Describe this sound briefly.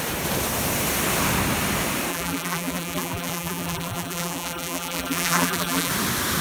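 Ocean surf breaking and washing up the beach in repeated surges, with wind rumbling on the microphone.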